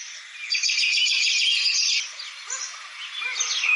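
Birdsong alarm tone of the Alarmy app playing from a smartphone's speaker, the 7:30 wake-up alarm going off: chirps, with a loud rapid trill about a second in.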